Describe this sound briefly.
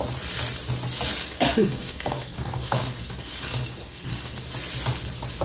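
Chopped onion frying in butter in a non-stick wok, sizzling steadily, while a wooden spatula stirs it and knocks and scrapes against the pan.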